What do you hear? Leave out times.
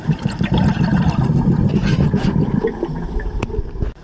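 Scuba diver breathing through a regulator underwater: exhaled bubbles rumble out in five long bursts, with a quieter hiss of inhaled air in some of the gaps between.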